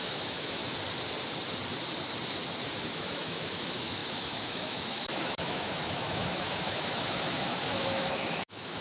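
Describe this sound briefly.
Very heavy rain falling in a steady hiss, broken off briefly at a few points.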